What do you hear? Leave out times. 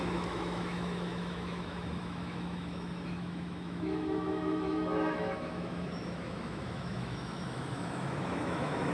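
A departing passenger train.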